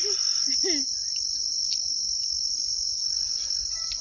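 A chorus of insects, crickets or the like, keeps up one steady, high-pitched chirring. Faint distant voices come through briefly in the first second.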